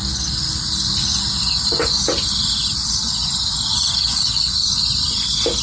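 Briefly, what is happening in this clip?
Steady high-pitched chorus of crickets, with a slight regular pulse, and a few soft clicks now and then.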